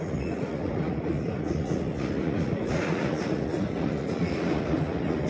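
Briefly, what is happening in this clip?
Freight train of petrol tank wagons rolling past close by: a steady rumble of steel wheels on the rails, with clattering knocks as the bogies cross rail joints and faint high metallic squeals now and then.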